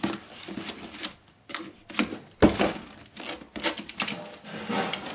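Utility knife slicing through plastic packing tape and cardboard on a parcel: short, irregular scratching and scraping strokes, the sharpest a little under two and a half seconds in.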